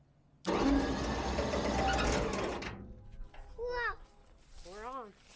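Electric vehicle-recovery winch running in one sudden burst of about two seconds, then dying away, as it pulls an old pickup up onto a steel trailer deck. A child's voice calls out twice afterwards.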